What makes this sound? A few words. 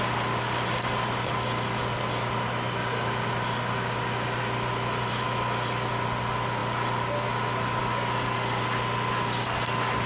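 machine hum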